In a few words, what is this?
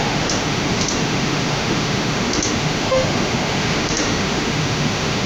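mouse click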